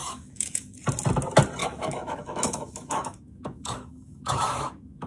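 Plastic VEX IQ lift parts clicking and knocking as the four-bar lift is handled and raised by hand, with one sharper knock about one and a half seconds in. There are a few short breathy rustles, the clearest near the end.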